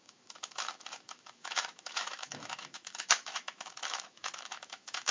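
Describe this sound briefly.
A 3x3 Rubik's Cube being turned by hand.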